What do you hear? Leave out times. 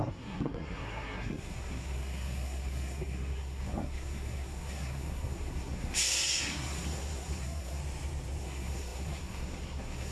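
Truck engine running steadily under way, a low drone heard from inside the cab.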